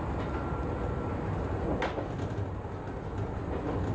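Izu-Hakone Railway Sunzu Line electric train running, heard from the driver's cab: a steady rumble of wheels on rail, with one sharp click about two seconds in and a few lighter clicks near the end. The sound starts and cuts off suddenly.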